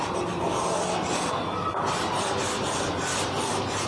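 Chalk rubbing on a chalkboard in short repeated strokes as an area of a drawing is coloured in, with one brief sharp tick about two seconds in.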